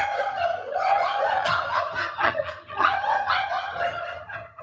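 A small group of adults laughing and cackling over one another in a small room, fading off near the end.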